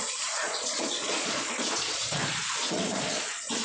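Wet clothes being scrubbed and squeezed by hand in a plastic basin of water, with the water sloshing in irregular repeated swishes.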